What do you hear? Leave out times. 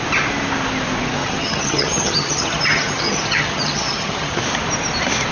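Small split-wood campfire crackling, with a few sharp, irregular pops.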